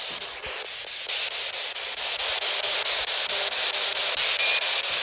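Steady hissing static that gets a little louder just over a second in.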